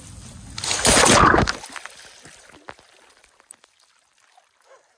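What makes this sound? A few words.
splash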